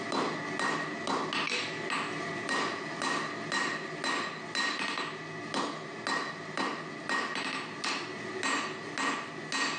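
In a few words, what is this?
hammer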